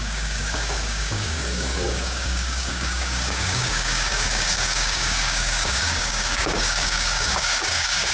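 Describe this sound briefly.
Onion, garlic, chili and freshly added chopped tomatoes sizzling as they fry in a pot, stirred with a wooden spatula.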